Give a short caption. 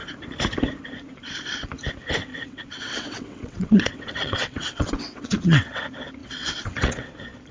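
Mountain bike rolling down a dirt singletrack, with steady rattling and knocking from the bike over the rough ground. Over it the rider breathes hard.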